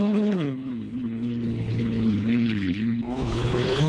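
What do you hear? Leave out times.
Rally cars on a gravel stage, one after another: turbocharged four-cylinder engines, among them a Škoda Fabia R5 and a Hyundai i20 R5, revving hard, the pitch rising and falling again and again through gear changes and lifts, with gravel thrown up by the tyres. The sound breaks off and jumps to another car several times.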